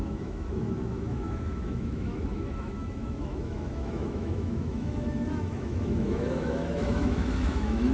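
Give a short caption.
Steady low rumble aboard a theme-park ride boat moving along its water channel.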